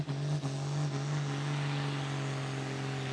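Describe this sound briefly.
Ford farm tractor's diesel engine pulling a sled at full throttle.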